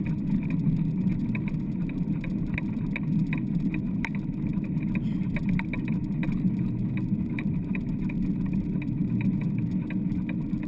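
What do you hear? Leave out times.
Steady rumbling noise of a dry-land dog rig rolling over wet beach sand, mixed with wind on the microphone, with faint irregular rattling ticks throughout.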